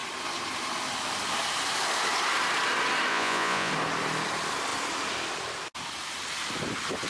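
Vehicles driving through a flooded street, tyres swishing through the water in a loud, steady hiss that peaks one and a half to two and a half seconds in. The sound drops out for an instant about five and a half seconds in, then turns rougher and more uneven as a van passes through the water.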